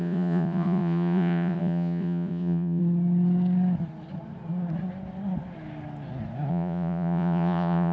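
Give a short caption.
Rally car engine at full throttle, its pitch climbing and dropping back over and over as it shifts up through the gears.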